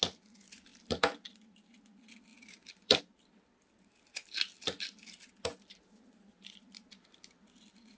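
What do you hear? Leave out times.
Snap-off utility knife cutting curls and chunks from a bar of dry soap: a string of sharp, irregular crunches and cracks as the pieces break away, with scraping between them.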